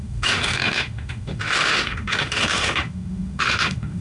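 Small plastic Barbie miniature kitchen pieces clicking and clattering against each other as they are picked out of a pile by hand, a string of light, irregular clicks with a longer rattle about two seconds in.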